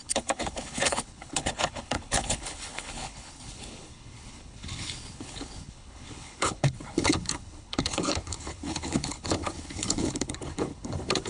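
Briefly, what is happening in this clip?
Hand tools and parts handled under a car's dashboard: irregular metallic clicks, knocks and scraping from a screwdriver working at a bracket, with a few louder knocks.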